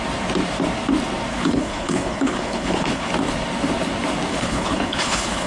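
Irregular clicks and taps of a hand tool driving the screws that hold a speaker in a motorcycle's plastic fairing. About a dozen come in the first three and a half seconds, then they stop.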